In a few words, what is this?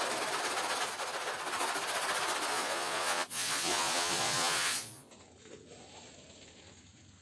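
scrub brush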